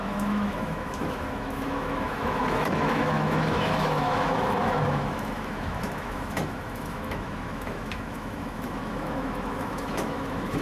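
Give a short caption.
Hands squeezing and turning bone-in short ribs in a flour coating in a stainless steel bowl: soft squishing and rustling, with scattered sharp clicks of fingers or bone against the bowl, over a faint steady hum.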